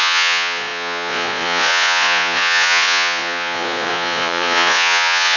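Turbo-Disc six-pod backflushing disc filter running its backflush cycle: a loud rushing hiss that surges abruptly several times, a few seconds apart.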